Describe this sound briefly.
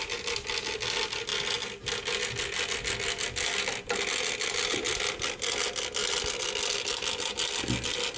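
Clockwork motor of a toy liner running, a rapid continuous ticking over a steady hum as the spring unwinds.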